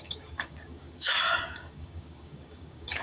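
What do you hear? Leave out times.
Sharp computer mouse and keyboard clicks in small scattered clusters, from selecting and copying spreadsheet cells.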